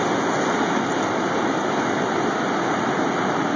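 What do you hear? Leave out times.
Ocean surf breaking and washing over a rocky tidepool shelf, a steady, unbroken rush of water.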